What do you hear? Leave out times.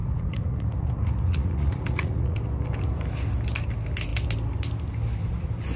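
Small clicks and metallic rattles of a drill bit being fitted and tightened into a cordless drill's chuck.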